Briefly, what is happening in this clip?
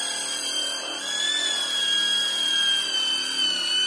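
Handheld electric polisher with a foam pad running against a car's painted body panel, buffing it: a steady high motor whine whose pitch wavers slightly.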